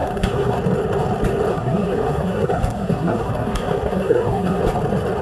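Hand-cranked cast-iron corn grinder milling shelled field corn, set for a fairly fine grind: a steady crunching grind with a sharp click about once a second as the crank turns.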